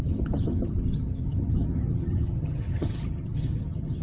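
Squirrel chewing a grape, a quick run of small clicking bites in the first second, followed by birds chirping in the background.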